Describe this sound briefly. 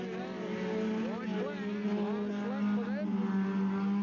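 Engines of several small sedan race cars running hard around a dirt speedway oval, their pitch climbing and falling as they lap.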